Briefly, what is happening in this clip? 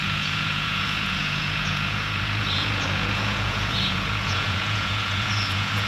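A steady low machine hum, with short faint high chirps now and then.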